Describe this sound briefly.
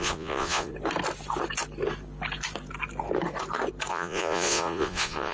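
Close-miked eating of spicy instant noodles with fresh chili rings: wet chewing and crunching clicks throughout.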